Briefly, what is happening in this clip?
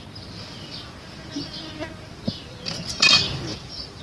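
Metal spoon striking and scraping against a clay mortar in a few sharp clinks.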